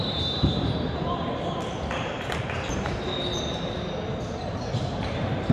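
A basketball bouncing on a hardwood gym floor: thuds at the start, again just under half a second in, and once near the end, over indistinct voices echoing in a large gym.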